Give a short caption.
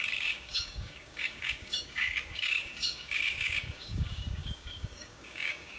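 A reed warbler singing from the reed bed.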